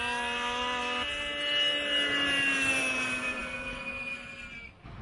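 Snowmobiles accelerating away at full throttle in a drag race, their engines holding a steady high note that sinks slightly in pitch and fades as they pull down the course, then cuts off suddenly about four and a half seconds in.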